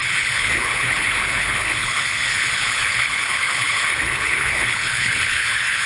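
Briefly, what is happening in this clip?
Freefall wind blasting over a skydiver's helmet camera, a steady loud rush.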